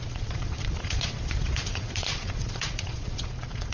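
Wood campfire crackling, with irregular sharp pops and snaps over a low steady rumble.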